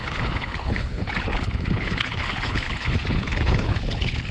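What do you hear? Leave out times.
Wind buffeting the camera microphone over the noise of a mountain bike's knobbly tyres rolling and crunching across a loose slate and gravel trail at speed. The rumble swells and dips unevenly with the terrain.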